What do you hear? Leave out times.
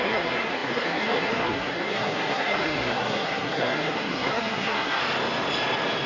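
Boeing 747-400's four General Electric CF6-80C2 turbofans at takeoff power: a loud jet roar with a high steady fan whine through the takeoff roll, lift-off and climb-out.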